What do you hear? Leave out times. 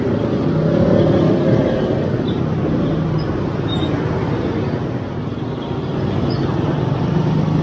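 Motorcycle engine running at riding speed, with road traffic noise around it.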